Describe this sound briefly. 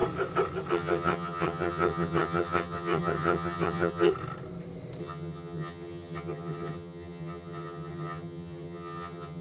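A small metal lathe hobbing a brass worm gear blank with a spinning thread tap, giving a rapid, even rhythmic chatter as the tap's teeth cut and drive the blank.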